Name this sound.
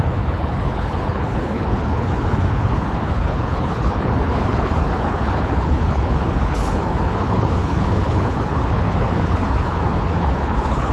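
traffic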